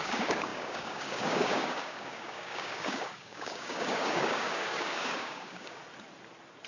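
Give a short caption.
Sea surf.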